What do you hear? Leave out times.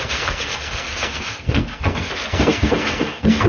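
Scouring pad scrubbed hard and fast against a bathtub surface to rub off layers of limescale, in a steady run of quick abrasive strokes. Later the scrubbing turns louder and more uneven, with a few knocks and a brief pause.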